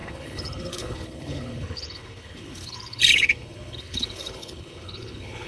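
Budgerigar chicks chirping in short, faint high peeps, with one louder, longer call about three seconds in.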